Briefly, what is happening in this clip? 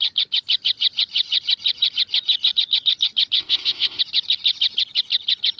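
Kingfisher (tengkek udang) chick calling nonstop.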